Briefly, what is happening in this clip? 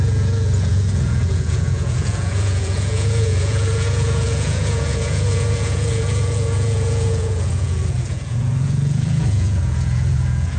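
Side-by-side UTV engine running under way, heard from inside the cab on a rough dirt trail, with a whine that rises and falls as the throttle changes.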